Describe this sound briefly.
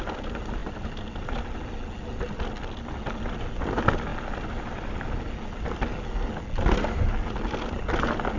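Mountain bike ridden over a rough trail: continuous tyre rumble and rattling of the bike.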